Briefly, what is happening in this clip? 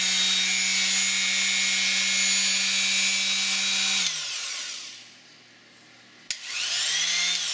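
Ryobi CFS1503G corded corner cat detail sander run unloaded in the hand.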